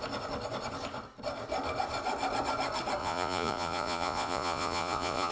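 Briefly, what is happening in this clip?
Hacksaw cutting through a metal toilet closet bolt: fast, steady back-and-forth strokes of the blade on metal, broken by two or three brief pauses.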